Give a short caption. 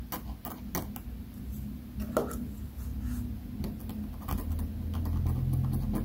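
Fine-tipped ink pen scratching across paper in short, irregular strokes. A faint, low, steady hum runs underneath.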